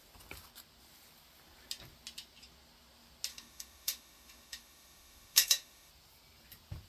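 Metal hand tools clinking as they are handled: scattered light clicks and taps, with a sharp double clink about five and a half seconds in, over a faint steady low hum.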